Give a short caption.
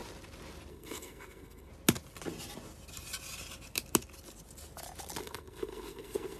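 Moulded blocks of reformed gym chalk being snapped and crushed by hand in a bed of chalk powder: dry, crunchy crumbling broken by a dozen or so sharp cracks as pieces break off.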